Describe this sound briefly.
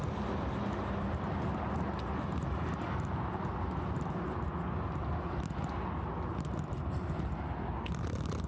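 Steady rush of wind buffeting a phone microphone on a moving bicycle, mixed with the noise of road traffic.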